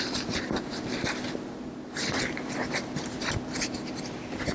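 Canvas fabric rustling and rubbing as a small sewn pocket is turned right side out and its corners pushed out by hand, with a few light clicks about once a second.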